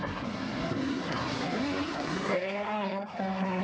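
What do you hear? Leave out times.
Sports car engines revving and accelerating hard one after another, the pitch climbing and dropping again through gear changes.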